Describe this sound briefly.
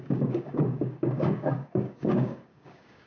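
Wooden jaw of a Moxon vise being worked onto its steel screws and hardware by hand, a run of knocks and rattles of wood and metal.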